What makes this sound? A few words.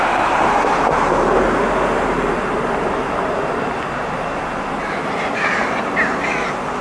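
vehicle, crow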